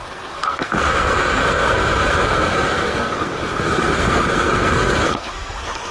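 Loud rushing noise on the camera's microphone, starting with a few clicks about a second in and cutting off suddenly after about four and a half seconds. It lies over the faint steady flow of a muddy river.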